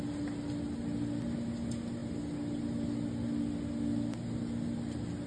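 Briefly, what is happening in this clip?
A steady, low mechanical hum, like a motor or engine running, made of a few held tones, some of which drop out and come back.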